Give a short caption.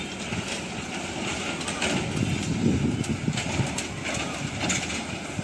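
Truck driving slowly over a railway level crossing.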